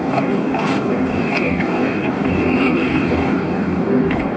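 A man chewing a mouthful of steak and grilled asparagus, with soft wet mouth clicks here and there, over a low steady hum.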